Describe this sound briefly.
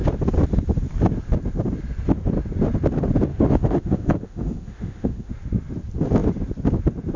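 Strong mountain wind buffeting the camera microphone as a loud, gusting rumble.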